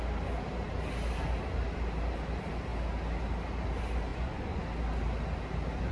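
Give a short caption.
Double-decker coach's diesel engine running with a steady low rumble as it pulls slowly into its bay.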